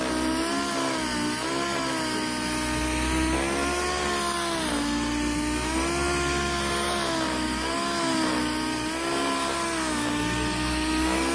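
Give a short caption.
Pneumatic random-orbital sander running continuously against the sheet-metal edge of a car roof, sanding back the rusted area above the windshield opening. Its whine wavers up and down in pitch as the pressure on the pad changes.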